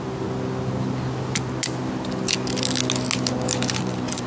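Two thin split pallet-wood sticks clicked together like chopsticks: a run of sharp, irregular wooden clicks starting about one and a half seconds in.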